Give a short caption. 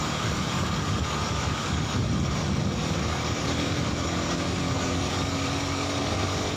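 Modenas NS200's single-cylinder engine pulling at highway speed under a steady rush of wind and road noise.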